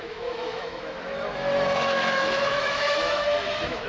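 De Tomaso P72 supercar accelerating past on a hillclimb. Its engine note climbs steadily in pitch, is loudest about two to three and a half seconds in, then eases off near the end.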